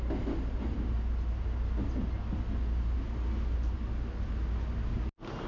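Cabin of a JR Tokaido Line local train running as it nears a station: a steady low rumble. Just over four and a half seconds in it cuts out abruptly for a moment, then similar running noise resumes.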